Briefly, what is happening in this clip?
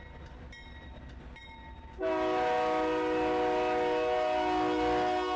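GE Dash 9-44CW diesel-electric locomotive approaching with its engine rumbling, sounding its multi-chime air horn in the grade-crossing pattern: two long blasts, a short one, and a final long blast, the last one very loud as the locomotive nears.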